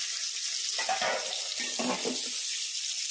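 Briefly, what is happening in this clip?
Fish pieces sizzling in hot oil in a steady hiss, while a metal ladle stirs boiling rice in an aluminium pot.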